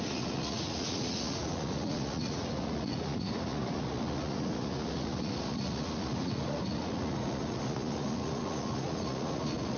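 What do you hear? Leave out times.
Tokaido Shinkansen train rolling slowly in along the platform: a steady rumble of the cars with regular clacks from the wheels.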